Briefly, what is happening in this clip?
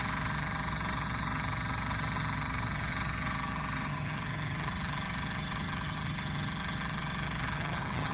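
KOOP diesel engine of a tracked mini dumper running steadily while it drives the hydraulic self-loading shovel, with a few brief scraping, loading noises on top.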